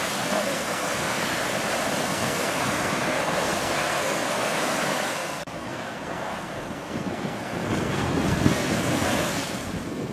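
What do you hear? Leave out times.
Fountain Geyser erupting.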